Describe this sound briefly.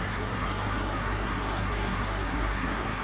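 Class 43 HST power car's MTU diesel engine running with a steady low hum as the train runs slowly into the platform, growing louder as the power car comes alongside.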